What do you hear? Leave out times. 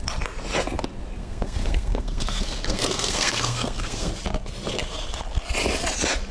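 Close-miked eating of soft frosted sponge cake from a metal spoon: chewing and wet mouth sounds, with many small sharp clicks, picked up by a clip-on microphone.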